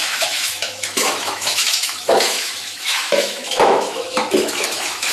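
Water splashing and running on a wet tiled floor as dogs step about in it, with a few sharp splashes or knocks standing out.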